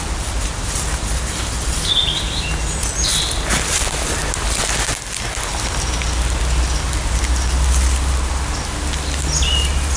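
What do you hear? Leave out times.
Footsteps and rustling on a mossy forest floor.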